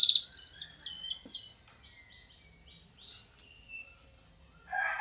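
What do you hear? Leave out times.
Domestic canary singing.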